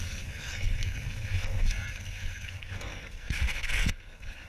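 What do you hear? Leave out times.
Mountain bike riding fast down a dirt forest trail, heard from a bike-mounted action camera: constant wind buffeting the microphone with tyres rumbling and the bike rattling over the ground.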